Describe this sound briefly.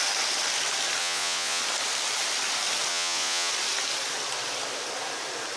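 Water spilling over the rim of a fish tank in a small fall and splashing into a shallow pool below.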